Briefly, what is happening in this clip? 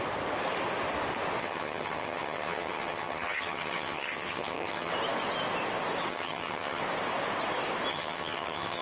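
Outdoor ambience of a rainy roadside: a steady hiss with scattered faint ticks.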